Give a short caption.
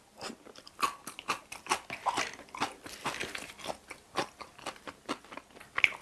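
A person chewing and crunching close to the microphone: a pickle slice and pieces of cheese-filled pizza crust, with irregular sharp crunches throughout.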